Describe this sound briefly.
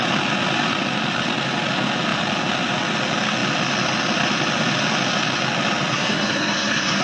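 Steady hiss of a butane canister torch's flame heating a copper pipe joint for brazing, the copper being brought up to red heat before the brazing rod is applied.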